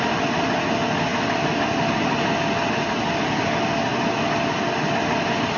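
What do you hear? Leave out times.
Steady low rumble and hiss like an engine idling nearby.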